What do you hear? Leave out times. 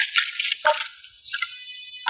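Dry wooden boards and sticks cracking and splintering as they are broken up for firewood.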